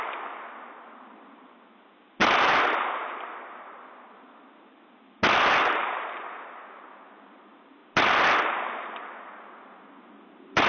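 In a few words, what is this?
revolver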